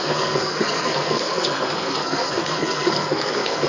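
Paging machine (friction feeder) running, a steady mechanical hum with a faint whine and a quick run of light clicks, about four a second, as food bags are fed one by one onto its conveyor belt.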